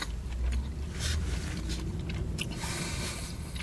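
A person chewing a mouthful of meat lovers poutine with sriracha (fries, cheese curds, gravy, burger and bacon). It is faint, with small wet mouth clicks over a low steady hum.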